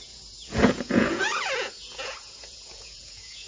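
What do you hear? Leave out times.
Insects calling in a steady high drone.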